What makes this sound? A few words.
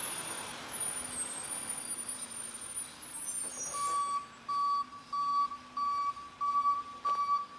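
reverse alarm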